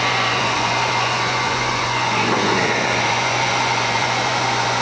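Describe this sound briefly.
Handheld electric heat gun blowing steadily over freshly poured epoxy resin to warm it and make it flow, its fan motor giving a constant whoosh with a low hum.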